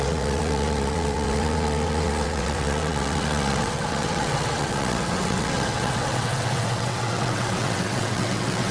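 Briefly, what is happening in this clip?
A Cessna 172's piston engine and propeller drone steadily, heard from inside the cabin with some wind noise.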